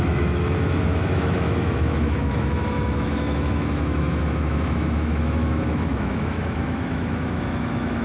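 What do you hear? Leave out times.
Bus engine and transmission pulling away.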